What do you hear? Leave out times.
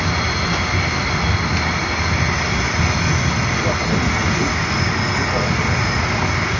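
Steady running noise of an InterCity passenger coach on the rails, heard from inside the carriage.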